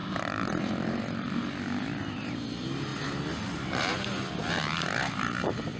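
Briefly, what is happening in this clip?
Several motocross bikes racing by on a dirt track, their engines revving up and down through the gears.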